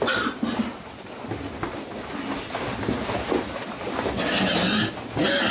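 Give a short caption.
A group of penned pigs grunting.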